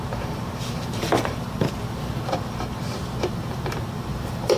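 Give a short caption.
Scattered sharp clicks and taps of small brass hardware and fingers being handled on a wooden birdhouse, about eight separate knocks at irregular intervals, over a steady low hum.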